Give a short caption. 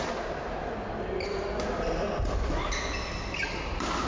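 Badminton rackets striking the shuttlecock during doubles rallies: many sharp strikes at irregular intervals, echoing in a large sports hall, with background voices.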